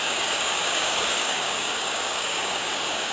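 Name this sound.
ambience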